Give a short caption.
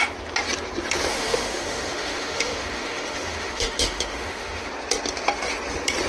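Mutton frying in a pot with a steady sizzle while a spoon stirs it, scraping and clicking against the pot again and again.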